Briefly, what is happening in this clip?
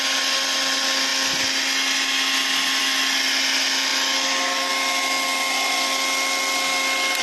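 Nikai blender's brushed motor running steadily at speed with a steady whine, on test after its worn carbon brushes were replaced: the motor now turns again.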